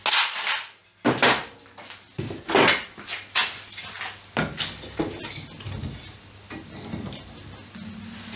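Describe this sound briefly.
Steel sash clamps clanking and knocking as they are handled and fitted around a glued wooden block: irregular metallic clicks and bangs of the steel bars and jaws against each other and against the wood.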